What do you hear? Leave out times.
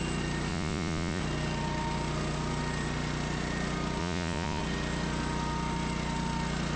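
1953 Detroit Diesel 3-71, a three-cylinder two-stroke diesel, running steadily under power as a sawmill power unit.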